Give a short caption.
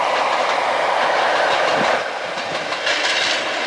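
A Class 47 diesel locomotive approaching, its engine growing steadily louder.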